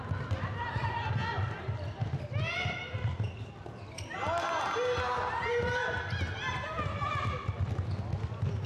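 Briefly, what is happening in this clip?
A handball bouncing repeatedly on a sports-hall floor during play.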